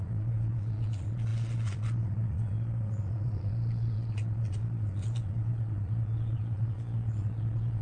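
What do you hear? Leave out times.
A steady low mechanical hum runs throughout, with scattered short clicks and a few faint high bird chirps.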